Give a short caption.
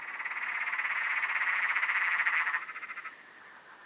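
Repeated long, rapidly pulsed trilling animal calls.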